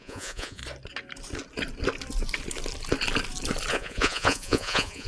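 Chopsticks stirring and lifting saucy, cheese-topped ramen noodles in a ceramic dish: many short, wet, sticky clicks and smacks.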